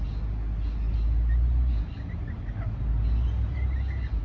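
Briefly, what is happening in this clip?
Lorikeets giving short, sharp chirps and screeches at irregular intervals.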